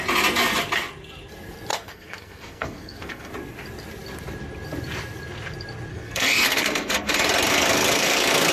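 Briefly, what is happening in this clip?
Heavy corded electric drill boring into a steel truck chassis frame rail under load.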